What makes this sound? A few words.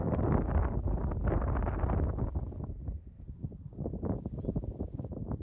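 golf swing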